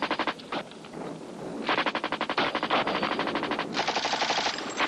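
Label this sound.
gunfire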